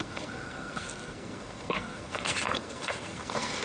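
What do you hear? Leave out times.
Handwritten paper cue cards being handled and swapped.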